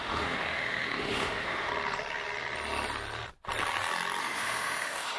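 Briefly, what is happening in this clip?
Parkside PSSA 20-Li A1 cordless reciprocating saw sawing through a tree branch under load without stalling.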